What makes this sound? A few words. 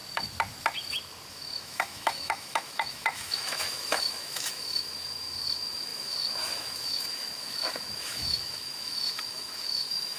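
chisel, insects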